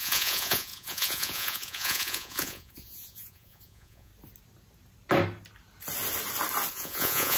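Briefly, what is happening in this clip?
Shredded paper packing filler rustling and crinkling as hands dig through it and pull out a wrapped item.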